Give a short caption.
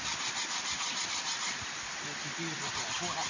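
Coconut flesh being grated by hand on a metal box grater set in a pot.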